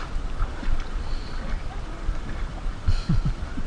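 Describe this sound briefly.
Water lapping and sloshing against an inflatable river tube, with a low rumble of wind on the microphone and scattered small splashes and knocks.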